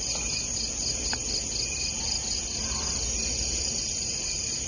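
A steady chorus of night insects, crickets chirping, with a rapid, even pulsing high chirp over a dense continuous shrill.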